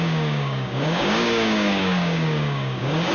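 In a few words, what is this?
car engine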